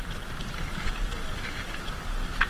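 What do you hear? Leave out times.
Mountain bike rolling on a paved road, with a steady rumble of wind on the helmet-camera microphone and tyre noise.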